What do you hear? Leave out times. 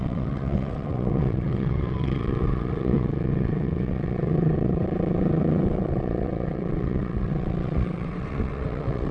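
Motorcycle engine running while riding on the road, its note shifting up and down with the throttle.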